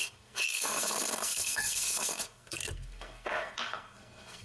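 Aerosol spray cleaner hissing out through its straw: a burst that stops just after the start, then a second burst of about two seconds. After that comes quieter rubbing of a cloth rag.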